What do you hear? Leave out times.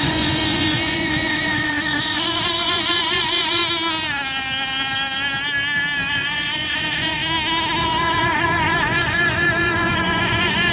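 Small engine of a radio-controlled SuperVee 27-inch racing boat running fast across the water on a propeller test run.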